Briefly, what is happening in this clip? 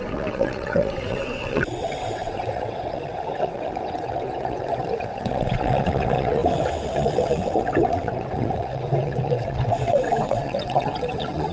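Underwater sound of scuba divers breathing through regulators, with surges of exhaled bubbles rushing and gurgling several times.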